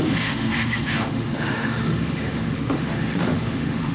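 Boat engine idling with a steady low hum, water splashing near the start, and a few short high-pitched calls over it.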